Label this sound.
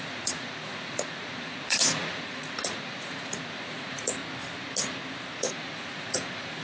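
trading cards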